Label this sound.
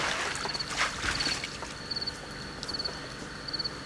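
splashing water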